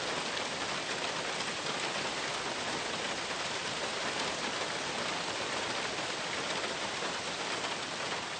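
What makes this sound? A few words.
rain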